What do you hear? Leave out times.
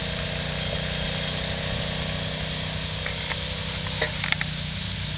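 Riding lawn mower engine running steadily.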